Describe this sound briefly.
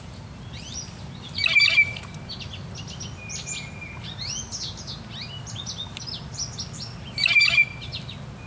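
Blue jays calling.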